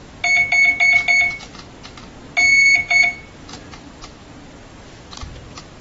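Flycolor RC boat ESC beeping: a quick run of about four short beeps, then a longer beep about a second later. These are the tones confirming that the throttle range has been set after the trigger went back to neutral.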